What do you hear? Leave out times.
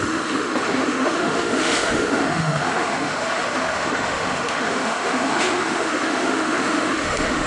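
Sardine and tomato sauce simmering in an aluminium wok: a steady, quiet bubbling hiss with a few faint pops. The sauce is being brought to the boil.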